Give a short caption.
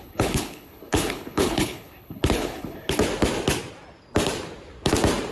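Aerial fireworks going off in quick succession.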